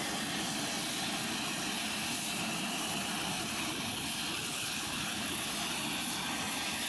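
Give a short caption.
Lockheed Hercules' four Allison T56 turboprop engines running on the ground with the propellers turning: a steady, even turbine and propeller noise.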